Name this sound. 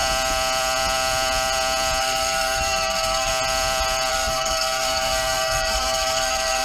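bicycle engine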